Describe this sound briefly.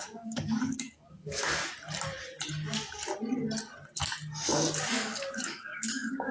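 Close-miked chewing with wet mouth clicks and smacks from people eating rice and curry by hand. Fingers squish and mix the rice on steel plates. Irregular short clicks run throughout.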